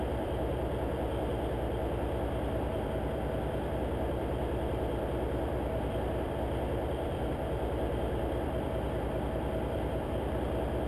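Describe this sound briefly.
Cummins N14 inline-six diesel in a semi tractor idling steadily, warming up after a cold start in near-freezing weather, with a steady high whine running over the engine note.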